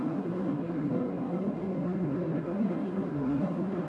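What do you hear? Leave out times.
Steady cabin noise of a Boeing 737 in flight, heard from inside the cabin over the wing: jet engine and rushing airflow noise with a faint steady whine above it.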